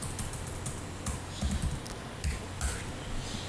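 Typing on a computer keyboard: a scattered run of soft key clicks, with a few sharper keystrokes in the second half.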